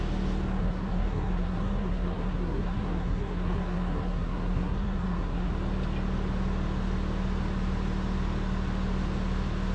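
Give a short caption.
Oliver 1850 tractor engine running steadily while its hydraulic pump pumps the hydraulic oil down and out through a hose into a bucket.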